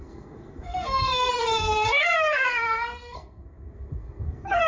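Miniature schnauzer 'talking': a long, drawn-out whining moan that bends up in pitch partway through and then falls away, followed near the end by a second one that starts high and slides down.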